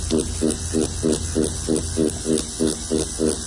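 Electric Shark Innercoil audio-driven coil tattoo machine running off a signal from the Ink Weasel app, its needle buzzing in a regular pulse about four to five times a second over a steady low hum.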